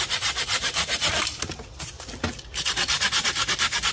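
Silky Gomboy folding pull saw cutting through a dead branch in quick, even rasping strokes. The strokes pause for about a second in the middle, then start again.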